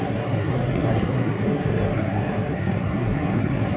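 Airbus A400M Atlas's four TP400 turboprop engines and eight-bladed propellers giving a steady drone as the aircraft banks through a steep display turn.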